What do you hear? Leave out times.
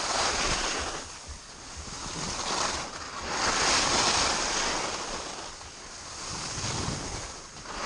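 Skis carving turns down a groomed ski slope.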